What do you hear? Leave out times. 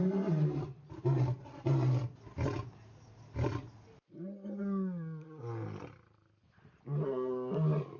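Lion roaring: a string of deep roars, some long and some short, with pauses between them.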